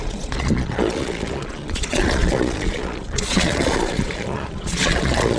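Wooden paddle strokes pulling a small aluminium boat through the water: repeated splashing with water trickling off the blade between strokes.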